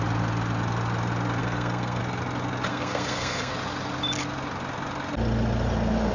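Vehicle engine idling with a steady hum; about five and a half seconds in, at a cut, a louder, deeper idle takes over, from a flatbed tow truck's diesel engine.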